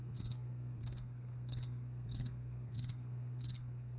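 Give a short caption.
Cricket chirping.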